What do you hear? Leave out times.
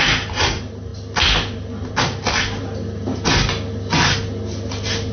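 Kitchen knife chopping onto a wooden cutting board.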